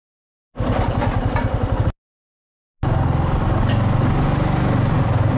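Silence for about a second, then a motorbike engine running close to the microphone, which cuts off abruptly for almost a second and then carries on.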